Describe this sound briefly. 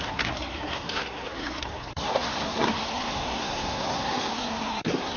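Water trickling and splashing as a bunch of water mimosa is swished and rinsed in a clay pot of water.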